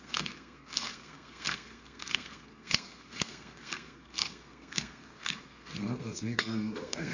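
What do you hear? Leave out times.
Metal salad tongs tossing dressed lettuce in a ceramic bowl.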